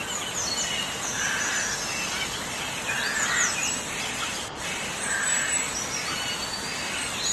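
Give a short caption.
Birds chirping and whistling over a steady hiss.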